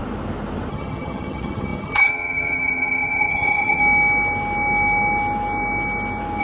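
Meditation bell struck once about one and a half seconds in, ringing on with a clear tone that fades slowly, wavering in loudness about once a second; the bell marks the start of the guided meditation.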